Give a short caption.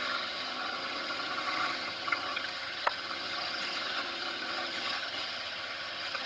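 Trail motorcycle engine running, faint and wavering in pitch with the throttle, under a steady hiss of wind and wet road spray. A few sharp clicks cut through.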